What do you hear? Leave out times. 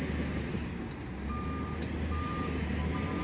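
Heavy diesel earthmoving machinery, a bulldozer and dump truck, running steadily under load.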